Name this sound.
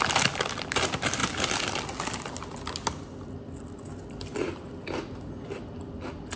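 chip bag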